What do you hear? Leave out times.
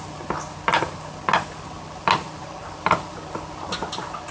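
Plastic Littlest Pet Shop figurine tapped down on a hard tabletop again and again, hopping to act out walking.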